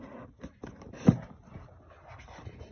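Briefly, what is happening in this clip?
Cardboard iPad Air retail box being handled and its lid pulled off by hand.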